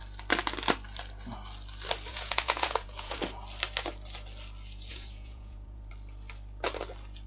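Bubble wrap being cut and pulled open by hand, the plastic crinkling and crackling in irregular bursts of sharp clicks.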